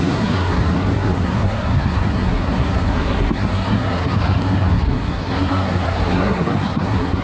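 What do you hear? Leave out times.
Street traffic noise, steady throughout, with an auto-rickshaw engine running close by, and voices in the background.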